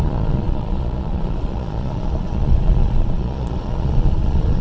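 Steady low rumble of road noise inside a car travelling at highway speed.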